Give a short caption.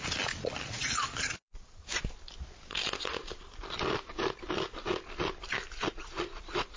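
Freezer frost crunching and scraping.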